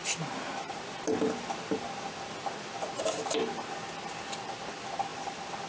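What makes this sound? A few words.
caliper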